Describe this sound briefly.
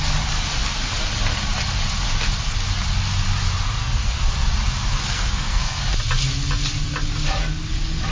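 Chopped chicken and peppers sizzling in a heavy skillet over a portable gas stove turned up high, a steady hiss over a low rush of burner flame.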